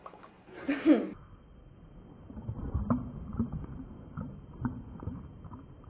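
A short burst of a boy's voice about half a second in. Then the sound abruptly turns to slowed-down audio: deep, drawn-out low voice-like sounds and scattered soft knocks, muffled and dull.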